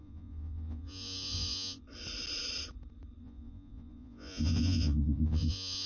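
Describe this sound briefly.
Barn owl nestlings giving rasping, hissing begging calls.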